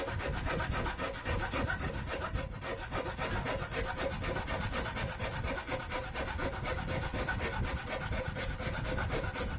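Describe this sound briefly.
Narrow-bladed hand saw crosscutting a wide wooden board in quick, steady back-and-forth strokes, with sawdust building at the kerf.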